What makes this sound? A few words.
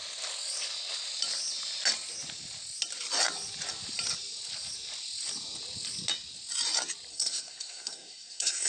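frying food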